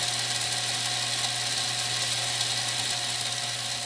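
A steady low hum with a faint hiss, easing slightly near the end.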